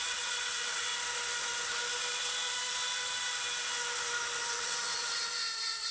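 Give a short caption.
Small pen-style rotary tool running at a steady high whine while its small bit grinds and polishes the metal chimney and case of an old petrol lighter, with a grinding hiss over the whine.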